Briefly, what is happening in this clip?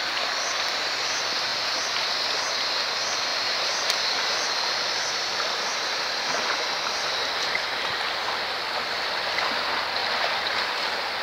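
Steady rushing of a swollen, fast-flowing river in flood, an even watery hiss with a few faint ticks.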